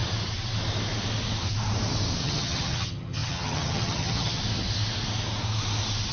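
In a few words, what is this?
spray gun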